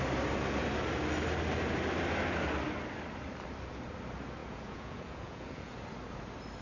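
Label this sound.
truck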